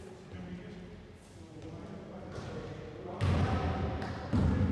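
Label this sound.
basketball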